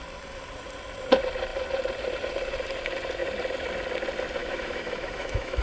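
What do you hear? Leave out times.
Underwater sound of snorkelling heard through a GoPro's waterproof housing: a muffled, steady water wash with a constant low drone, broken by a few sharp knocks.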